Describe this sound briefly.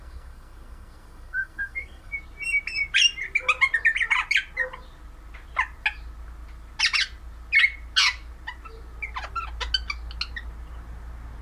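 Crimson rosella (Pennant's parakeet) singing in short bursts of quick chirps and whistles, several clusters with pauses between them.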